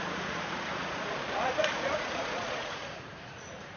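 Busy street ambience: steady traffic noise with people's voices talking in the background. There is a sharp click about halfway through, and the sound gets a little quieter near the end.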